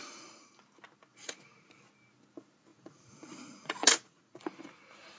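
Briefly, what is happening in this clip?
Hands handling small hard objects on a tabletop: a few sharp clacks spread well apart.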